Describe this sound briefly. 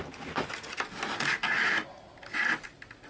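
Dry grass stalks and thin binding strips rustling, crackling and scraping as they are pulled through and wrapped around the rim of a woven ajiro winnowing basket, in irregular bursts with scattered clicks.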